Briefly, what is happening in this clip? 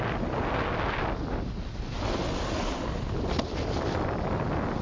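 Loud wind rush on an action camera's microphone while riding down a groomed snow slope, mixed with the hiss of board edges sliding over snow. The noise dips briefly a few times.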